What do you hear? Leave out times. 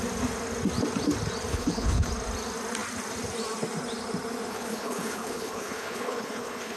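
Western honeybees buzzing in a steady hum around an open hive, agitated ('angry') as two colonies are combined. Scattered clicks and a few sharp knocks from the hive being worked sound over the buzzing.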